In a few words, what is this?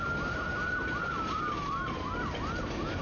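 siren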